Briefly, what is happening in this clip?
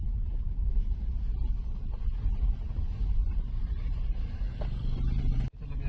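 Small car driving, with a steady low rumble of engine and road noise.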